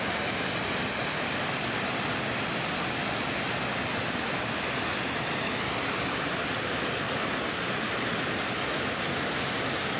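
Water of a small river pouring over a low, stepped rock-ledge waterfall: a steady, unbroken rush.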